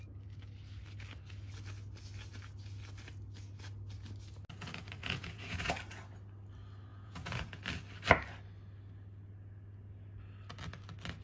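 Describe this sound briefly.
Kitchen knife slicing red onion and tomatoes on a wooden chopping board: sharp knocks of the blade against the board in short runs, a few strikes much louder than the rest. A steady low hum runs underneath.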